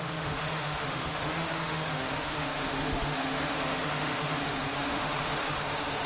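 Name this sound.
drone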